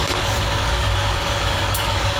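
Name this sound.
body movements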